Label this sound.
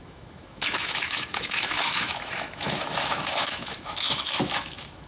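baking paper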